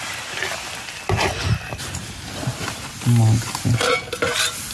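A metal spoon stirring and scraping through cooked noodles in a steel pot, with a few sharp clinks against the metal.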